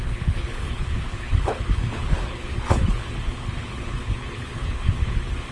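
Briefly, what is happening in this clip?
Metal scissor tips poking and scraping at packing tape on a cardboard box.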